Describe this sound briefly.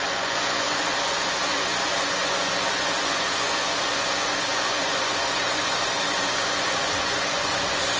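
Tormach CNC mill spindle running, spinning a brass rod against a stationary turning insert, used as a lathe.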